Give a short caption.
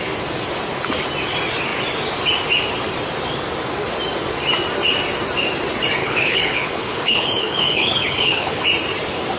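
Birds chirping in many short repeated calls over a steady hiss.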